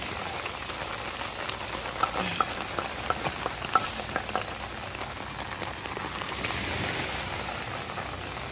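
Steady rain falling, an even hiss with a scatter of light ticks and drips about two to four seconds in.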